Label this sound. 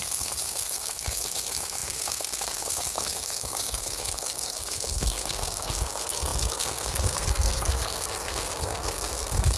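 frying pan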